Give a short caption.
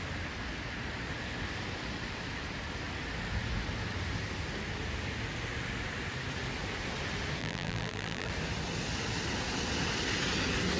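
Steady hiss of rain and tyres on a wet street.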